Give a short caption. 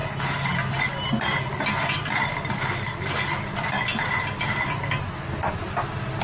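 Fried makhana (fox nuts) being stirred with a spatula in a steel pot: a dry rustle and rattle of the puffs.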